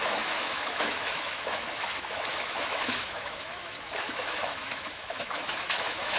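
Steady rush of river water, with a few short splashes.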